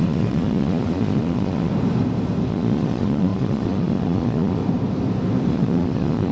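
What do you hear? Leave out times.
Steady low rumble of an empty underground metro platform, with no train in view.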